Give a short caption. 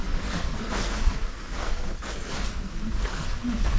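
Footsteps on a thick layer of fallen redwood needles and bark litter, an irregular run of soft crunchy steps, over a steady low rumble on the microphone.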